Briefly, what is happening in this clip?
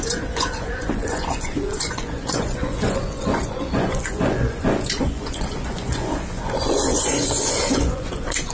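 A person chewing and eating, with soft mouth clicks and sharp clicks of a metal fork and spoon on a large cast-iron pot.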